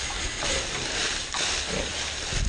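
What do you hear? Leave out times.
Dry shredded corn fodder rustling and crackling as it is forked and spread by hand for bedding, with a few dull low thumps.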